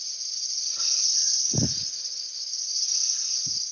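Abrasive pressed against a wooden goblet spinning on a lathe: the steady high hiss of sanding, with a faint steady hum underneath.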